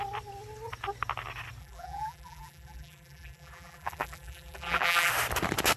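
Hens calling, a held call at the start and a short rising call about one and a half seconds in, with sharp clicks of pecking at the ground close by. A loud rustling burst comes about four and a half seconds in.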